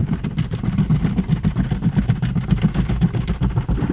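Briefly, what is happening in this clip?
Automatic tunnel car wash heard from inside the car: a steady low mechanical rumble with many quick slaps and ticks of the cloth brush strips against the car body.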